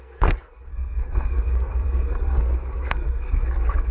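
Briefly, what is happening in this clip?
Downhill mountain bike ridden fast over a dirt trail, with heavy wind buffeting on a bike-mounted or helmet-mounted action camera, tyre roar and frequent clicks and rattles from the bike.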